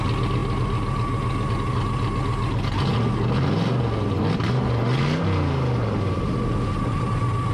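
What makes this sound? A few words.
car engine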